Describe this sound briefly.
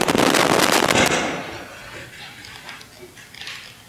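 Crackling rustle and handling noise right at the lectern microphone: two small clicks.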